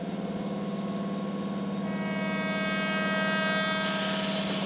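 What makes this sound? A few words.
train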